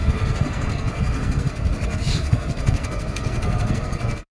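Wind buffeting a phone microphone carried on a moving bicycle, a low, uneven rumble; it cuts off suddenly near the end.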